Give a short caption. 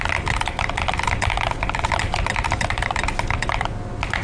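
Steady two-handed typing on a mechanical keyboard fitted with lubed, filmed Boba U4t tactile switches, SA-profile keycaps and a POM plate. A dense run of key clacks is broken by a few short pauses.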